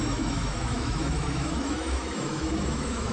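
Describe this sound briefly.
Spindle motor running steadily on a hand-guided gantry router as its cutter surfaces a wooden slab.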